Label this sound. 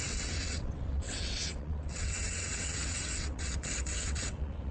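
aerosol spray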